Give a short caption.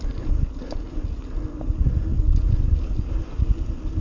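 Mountain bike riding over a dirt singletrack: tyres rolling on hard-packed dirt with rattles and clicks from the bike over bumps, under a heavy, uneven rumble of wind on the microphone.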